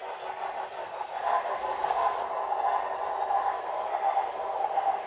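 HO-scale model train running on the layout: a steady mechanical rolling noise from the wheels and drive, with no clear beat.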